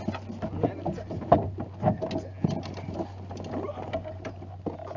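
Knocks, bumps and scrapes on a canoe as people climb aboard and shift their weight and gear, with the loudest knock about one and a half seconds in.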